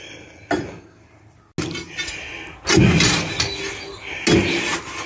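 A long steel bar being worked into the soil of a trench: three heavy strikes about a second and a half apart, with a fainter knock before them and scraping and rustling between.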